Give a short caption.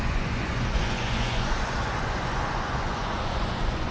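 Steady road noise from a moving car, heard inside its cabin.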